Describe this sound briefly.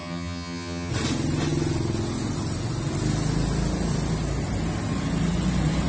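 A motor vehicle's engine running close by.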